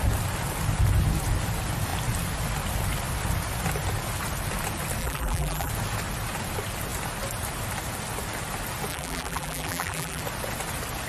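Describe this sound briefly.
Steady light rain falling, a dense even patter.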